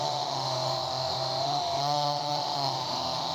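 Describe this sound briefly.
A 58cc two-stroke chainsaw running at high revs under load.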